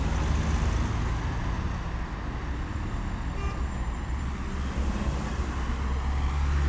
Pza. Legazpi, traffic
traffic lights, cars passing